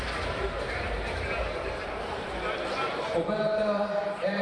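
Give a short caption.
A low rumble and hall noise.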